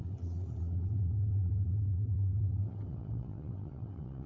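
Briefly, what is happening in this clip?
A car driving, heard from inside the cabin: a steady low rumble of engine and road noise.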